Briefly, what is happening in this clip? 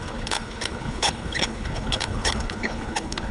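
Bicycle riding over a rough sandy track, with frequent irregular clicks and rattles from the bike and wind rumbling on the handlebar-mounted microphone.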